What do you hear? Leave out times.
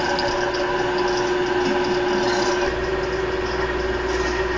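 Clay pug mill extruder running: a steady motor hum with a few constant tones, its low end shifting slightly a couple of times.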